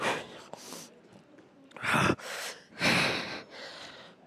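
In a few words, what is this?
breathing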